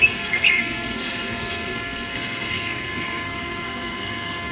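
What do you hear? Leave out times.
Small DC electric motor of a miniature tractor running a belt-driven toy grinder, giving a steady whine at one pitch.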